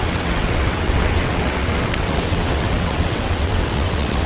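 Steady rushing roar of Niagara Falls, with wind buffeting the phone's microphone.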